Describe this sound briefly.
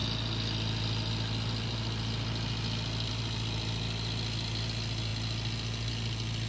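LS Plus 80 tractor's diesel engine running steadily as it works the front-end loader and drives through mud.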